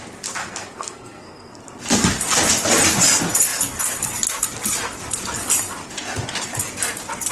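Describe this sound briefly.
Dogs (a rottweiler, a rottweiler mix and a schnauzer mix) playing rough together: scuffling with many short clicks and knocks and dog vocal sounds.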